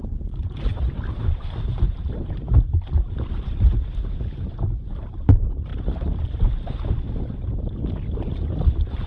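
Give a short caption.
Wind buffeting the microphone of an action camera mounted on a stand-up paddleboard, a constant rumble with frequent sharp gusts, mixed with water splashing against the board.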